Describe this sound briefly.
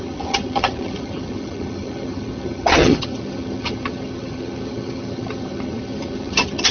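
Admiral suitcase record changer running through its change cycle, with no needle fitted: the motor hums steadily while the changer mechanism clicks.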